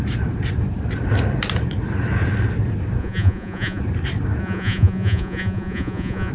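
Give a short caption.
Alcohol marker tip stroking across cardstock while colouring in.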